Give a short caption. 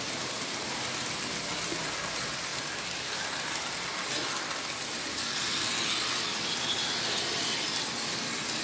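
Märklin H0 model train running on metal track: a V 216 diesel locomotive and passenger coaches giving a steady rolling rattle of small wheels on the rails.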